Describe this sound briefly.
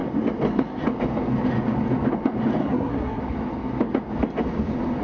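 Motor car of a JR East E233-series electric train pulling away.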